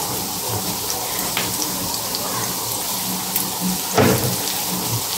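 Yeast-dough pirozhki frying in hot oil in a frying pan: a faint, steady sizzle with scattered small crackles, and one louder click about three and a half seconds in.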